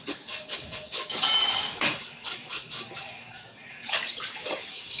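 Kitchen knife scraping rapidly over the slimy skin of a ray on a wooden cutting board, about five to six short strokes a second, to rub off the fish's slime. A sharp knock of the knife against the board a little past one and a half seconds in, and another near the end.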